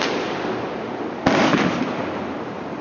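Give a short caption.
Phantom Fireworks 'Da Bomb' 500-gram nine-shot repeater cake firing.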